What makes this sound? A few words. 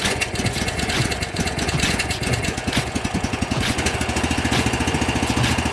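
pressure washer engine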